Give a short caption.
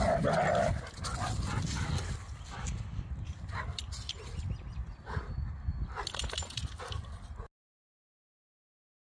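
Two dogs play-fighting and chasing each other.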